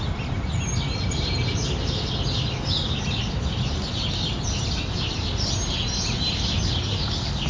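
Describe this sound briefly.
Many small birds chirping and twittering over a steady low rumble.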